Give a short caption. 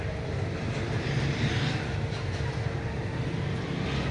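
Steady low background rumble with a constant hum, broken by a couple of faint clicks.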